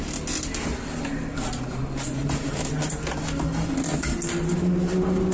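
Cloth rustling and scattered small plastic clicks as wire and ribbon connectors are plugged into a flat-screen TV's boards, with a sharper click about four seconds in and another near the end, over a faint steady low hum.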